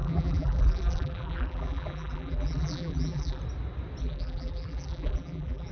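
Small birds chirping over and over with short, high chirps, above a low steady rumble.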